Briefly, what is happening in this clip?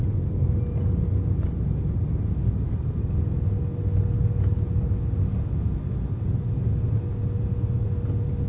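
Cabin noise of an Embraer E-Jet on final approach: steady jet-engine drone with a whining tone that slides slightly lower.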